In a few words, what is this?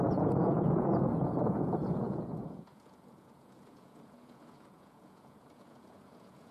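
thunderstorm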